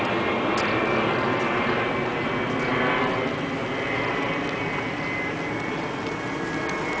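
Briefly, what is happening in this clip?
Boeing 747-200 jet airliner's four engines passing overhead: a steady engine noise with several whining tones in it, fading gradually as the aircraft moves away.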